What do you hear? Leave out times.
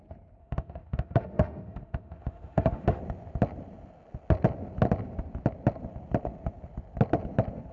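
Fireworks display: aerial shells bursting in rapid, overlapping reports.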